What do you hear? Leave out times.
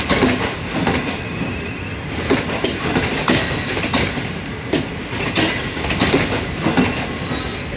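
Passenger coaches of an arriving express train rolling past, their wheels clicking and clattering over rail joints in a continuous, uneven run of clicks.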